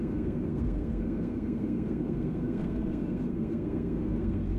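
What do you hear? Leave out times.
Steady cabin drone of a Boeing 737-800 taxiing, its CFM56 jet engines at idle, with thin steady whining tones over a broad low hum.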